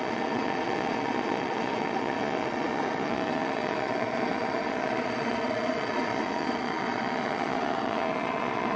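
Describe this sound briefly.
Electric motor-generator set running steadily, a hum and whine of several steady tones over a mechanical rush, with no change in speed.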